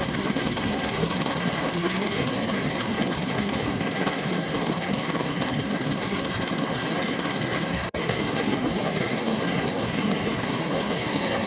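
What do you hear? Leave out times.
Motorised rail track car (jigger) travelling along the rails: its small engine chattering steadily, mixed with the running noise of its wheels on the track.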